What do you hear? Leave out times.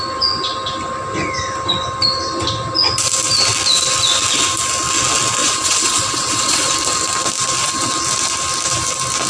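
Stick (arc) welder welding the steel gate frame.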